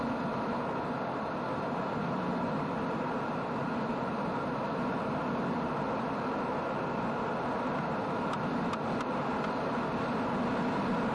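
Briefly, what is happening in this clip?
Yamaha Jupiter MX 135 motorcycle running steadily at cruising speed, heard from the rider's seat with heavy wind rush on the microphone.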